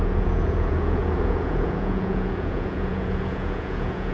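Steady low mechanical hum over a continuous rushing noise: the ambience of a railway station platform.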